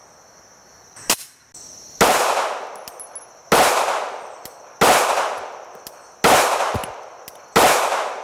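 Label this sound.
pistol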